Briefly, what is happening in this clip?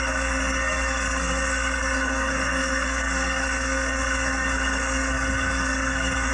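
Skid-mounted three-drum recovery winch running.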